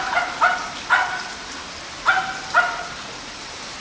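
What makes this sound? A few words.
dog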